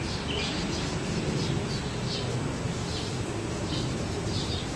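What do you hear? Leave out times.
Small songbirds chirping busily in quick, short notes, some of them gliding, with a steady low rumble underneath.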